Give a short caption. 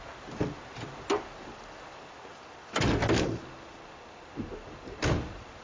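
Pickup truck door opened and shut: a light click.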